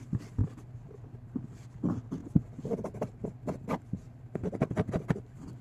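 Hands smoothing and pressing bandana fabric flat on a tabletop: soft, irregular rustling and scratching strokes with small taps, over a steady low hum.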